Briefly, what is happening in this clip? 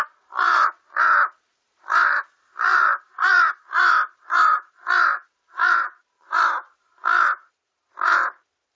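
Large-billed crow cawing over and over.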